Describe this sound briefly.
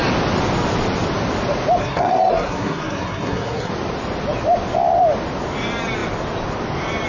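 Dove cooing.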